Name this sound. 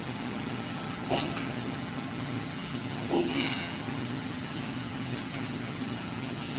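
grunting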